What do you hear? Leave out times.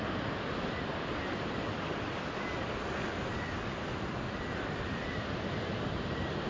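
Ocean surf breaking and washing over rocks close by: a steady, continuous rushing of waves.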